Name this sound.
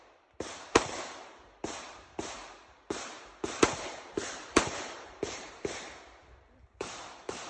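handgun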